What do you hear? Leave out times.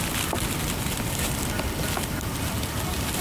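Wild turkeys gobbling, faint and distant.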